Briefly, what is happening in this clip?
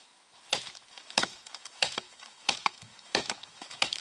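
Wood being chopped by hand.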